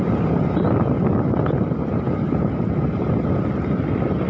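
Wind rushing over the microphone of a moving motorcycle, a steady low rumble mixed with the bike's engine and tyre noise.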